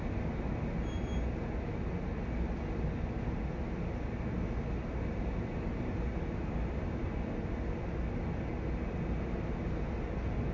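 Steady low rumble and hum of a large chemical tanker under way, from its engine and machinery, under an even wash of noise.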